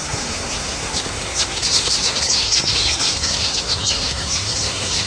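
Small birds chirping: a fast run of short, high, falling notes that starts about half a second in and thins out near the end, over a steady outdoor background.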